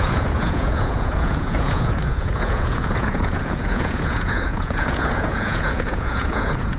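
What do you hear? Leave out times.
Wind rushing over a GoPro microphone on a fast mountain-bike descent, mixed with the tyres rolling over dirt and stones and the bike rattling over the bumps. It is a steady, loud rush full of small knocks.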